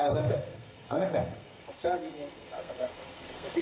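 A man speaking into a handheld microphone in short phrases separated by pauses, over a steady background hiss.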